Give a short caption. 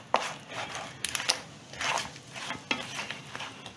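Wooden spatula stirring ground coconut paste into crab pieces in a nonstick wok.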